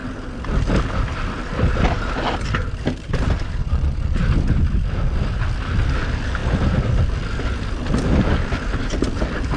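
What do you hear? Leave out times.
Enduro motorcycle being ridden over a rough trail: the engine revs up and down, wind buffets the microphone, and there are frequent knocks from the bike over the bumps.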